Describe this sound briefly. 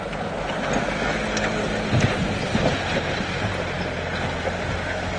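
Engine of an off-road 4x4 running steadily at low revs as it drives down a dusty dirt hill.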